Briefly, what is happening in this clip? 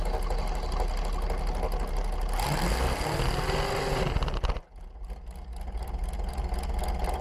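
Dragster engine idling steadily, close and loud, with a deep rumble.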